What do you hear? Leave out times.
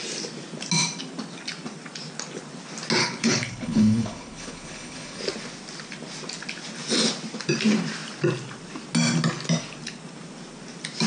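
Metal spoons and forks clinking against ceramic bowls and plates during a meal.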